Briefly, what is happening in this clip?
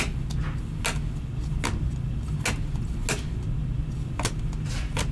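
Trading cards being handled and set down, giving sharp, irregular clicks and taps, about a dozen in all, over a steady low hum.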